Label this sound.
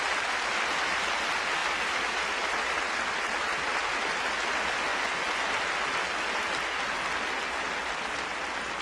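crowd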